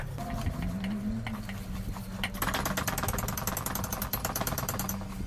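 Wire whisk beating a thick flour-and-egg frying batter in a stainless steel bowl: scattered clinks and scrapes of the wires on the metal, then a fast run of rapid, even strokes for about two and a half seconds in the middle.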